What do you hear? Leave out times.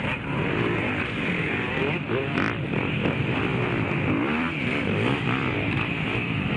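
A crowded pack of off-road dirt bike engines idling and revving all at once, many throttles blipping over one another as the riders work through a muddy, congested section.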